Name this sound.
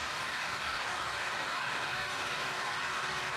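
motorcycle engine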